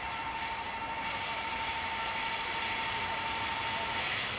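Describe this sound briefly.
Train approaching a railroad level crossing.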